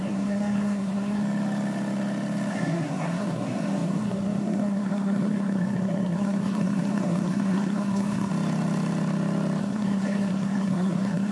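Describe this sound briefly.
2006 Ferrari F430's 4.3-litre V8, its exhaust fitted with sleeves, idling steadily while it warms up after a cold start.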